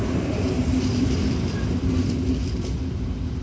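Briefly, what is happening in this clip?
SBB InterRegio train passing slowly alongside.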